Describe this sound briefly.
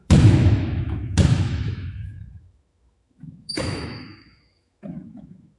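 A basketball striking the hardwood gym floor and the hoop, about seven sharp hits, each echoing and fading in the large hall.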